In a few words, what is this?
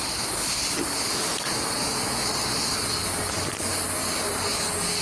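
insects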